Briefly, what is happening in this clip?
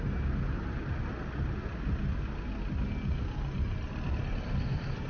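Town-centre street ambience: a steady low rumble of road traffic.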